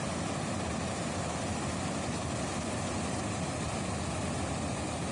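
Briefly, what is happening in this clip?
The flooded Danube pouring through the open gates of a river weir: a steady, loud rush of white water that does not change.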